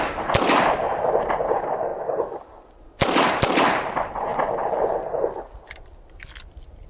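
Smith & Wesson Model 60 .38 Special revolver fired five times: three quick shots, a pause of about two and a half seconds, then two more. Each group trails a long echo that fades over two to three seconds. A few faint clicks follow near the end.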